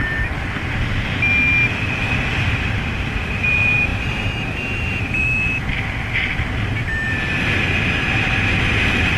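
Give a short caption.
Paragliding variometer sounding under steady airflow noise.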